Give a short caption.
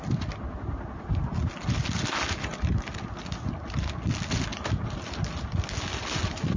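Plastic mailer bag crinkling and rustling as it is handled and pulled open, with many irregular sharp crackles.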